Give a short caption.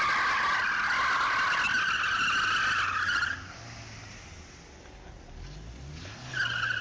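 Tyres of a Honda sedan squealing loudly in long, repeated bursts as the car spins donuts on paving. Between the squeals the engine is heard revving up and down.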